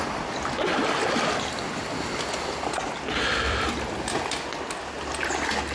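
Water of a small, shallow stream running, with two brief louder rushes of noise, about half a second in and near three and a half seconds in, and a few faint clicks.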